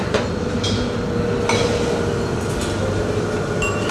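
Dining-room background noise from a busy buffet, with scattered clinks of dishes and cutlery, a few ringing clinks near the end.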